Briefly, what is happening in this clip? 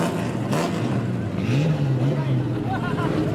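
Several straight-piped old Japanese car engines revving over and over, their exhaust notes rising and falling and overlapping, with crowd voices underneath.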